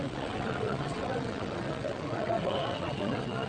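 People talking in the background over steady city street noise.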